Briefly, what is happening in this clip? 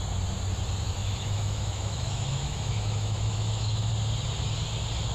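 Evening outdoor ambience of insects, likely crickets, holding a steady high-pitched trill, over a steady low rumble.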